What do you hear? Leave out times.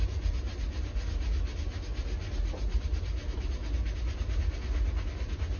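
Fingers scrubbing a shampoo-lathered scalp: continuous rubbing and squishing of foam and hair over a low rumble.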